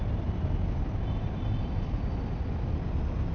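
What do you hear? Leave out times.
Steady rumbling hum of a metro train standing at the platform with its doors open, in open station ambience.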